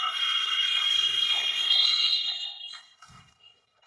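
Gymnasium scoreboard horn sounding the end of the second period as the game clock reaches zero: one loud, steady buzz lasting about three seconds that cuts off near the end.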